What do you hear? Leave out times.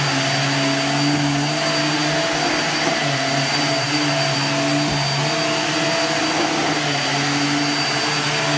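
Bagless upright vacuum cleaner running steadily while being pushed over carpet, a continuous motor hum with a thin high whine; its lower pitch wavers slightly as the head moves back and forth.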